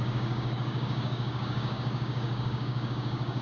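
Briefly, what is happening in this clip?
A steady low engine-like hum running at an unchanging pitch and level.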